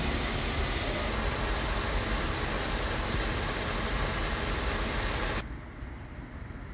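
Steam hissing steadily and loudly from beneath an Ol49 steam locomotive. It cuts off abruptly near the end, leaving a quieter low background.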